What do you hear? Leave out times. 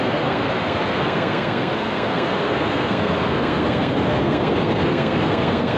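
Steady rush of ocean surf mixed with wind on the microphone, an even, unbroken wash of noise.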